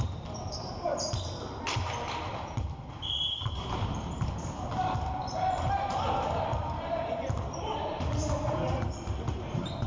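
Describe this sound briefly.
Basketball game on a hardwood gym floor: a ball bouncing again and again, short high squeaks of sneakers, and players' indistinct shouts, all echoing in the large hall.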